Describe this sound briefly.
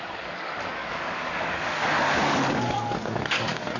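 Rally car engine running at high revs as the car goes by at speed, with a rush of tyre and road noise.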